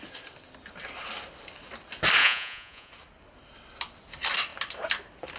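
Steyr Mannlicher bolt-action rifle being handled and its bolt worked: a sliding rasp, one loud sharp clack about two seconds in, then a quick run of metallic clicks around four and a half seconds in.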